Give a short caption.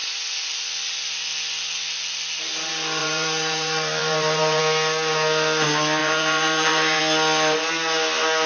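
Handheld rotary tool with an abrasive cut-off disc running and cutting through the fiberglass fuselage nose of an RC jet.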